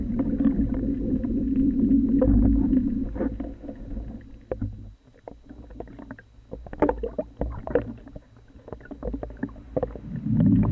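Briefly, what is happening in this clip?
Underwater sound through a speargun-mounted camera's housing: a low, muffled rumble of moving water with scattered clicks and knocks.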